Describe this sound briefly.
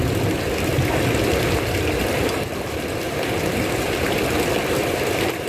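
Steady heavy rain fading in, with low thunder rumbles.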